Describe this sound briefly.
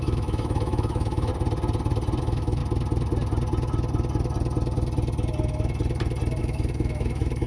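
Diesel engine of a JCB 3DX backhoe loader running steadily with an even, fast low throb, not revving.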